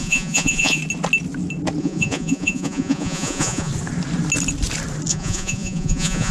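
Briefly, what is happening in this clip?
A duck being plucked by hand.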